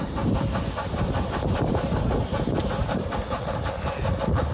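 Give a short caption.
Miniature-railway steam locomotive running along the track toward and past the listener with a rhythmic beat, with some steam hiss.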